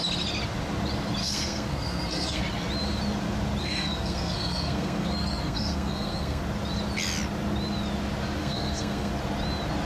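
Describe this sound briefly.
Steady low drone of the tug's engines pushing the ship. Over it, gulls call.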